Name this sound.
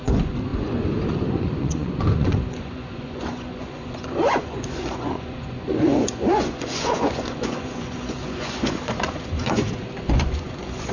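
luggage handling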